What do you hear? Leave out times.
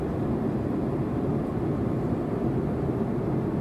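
Steady cabin noise of a Boeing 767-400ER in cruise: an even, low rush of airflow and jet engines, unchanging throughout.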